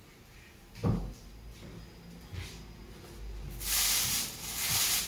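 A dull thump about half a second in and a lighter knock a little later, then plastic wrapping rustling as it is pulled off a stainless-steel machine, with a few light knocks.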